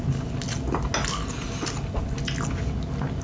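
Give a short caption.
Close-up eating sounds: chopsticks and a spoon clicking and scraping against ceramic bowls and plates at irregular moments, with chewing in between.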